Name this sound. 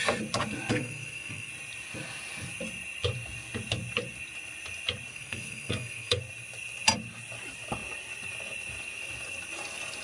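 fork on pan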